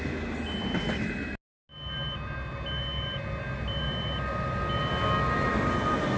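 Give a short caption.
Trains passing at close range.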